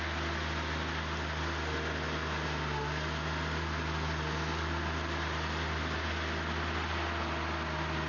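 Engine of an Avant compact articulated loader running steadily under load as the machine drives its bucket into a soil pile and backs away.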